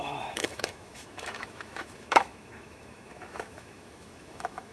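Scattered light clicks and knocks of metal parts and tools being handled during a brake-pad change, the sharpest about two and a half seconds in.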